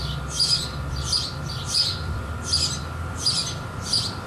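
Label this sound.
sparrow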